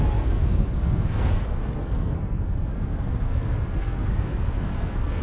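Strong airflow buffeting the camera's microphone on a paraglider in flight at about 50 km/h: a loud, steady rumbling rush of wind noise.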